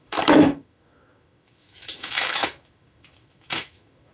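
An MRE pouch being handled and shaken: a single solid knock, then a brief plastic rustle and a short click. The contents sound remarkably solid, as if packed hard rather than loose.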